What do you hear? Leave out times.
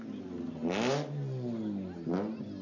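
Mazda RX-8 rally car's engine revving hard, its pitch repeatedly rising and falling.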